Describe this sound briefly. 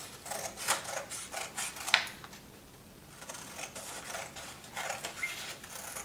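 Scissors cutting yellow construction paper into long strips: three runs of short snips, each ending with a louder, sharper snap.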